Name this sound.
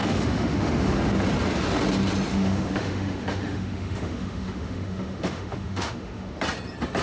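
passenger train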